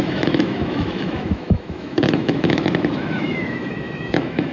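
Fireworks going off: clusters of rapid sharp bangs and crackles at the start and again about two seconds in, a deep thud between them, and a single bang near the end. A thin wavering whistle is heard for about a second before that last bang.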